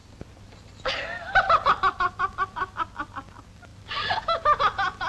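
A woman laughing in two long bouts of rapid, pulsing laughter, the first starting about a second in and the second near two-thirds of the way through.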